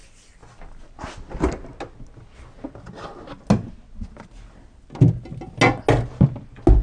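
Knocks and thuds of a Magic Chef compact refrigerator door being opened and shut while a food container is taken out. The loudest thumps come in a cluster over the second half.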